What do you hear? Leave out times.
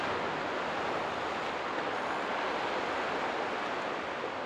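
Sea surf breaking against a rocky cliff foot, with wind.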